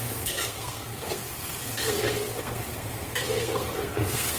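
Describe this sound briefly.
Metal spatula and ladle stirring and scraping in a steel wok.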